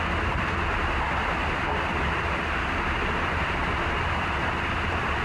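Steady, even hiss with a faint low hum beneath it: the room tone and noise floor of a voiceover recording, with nothing else happening.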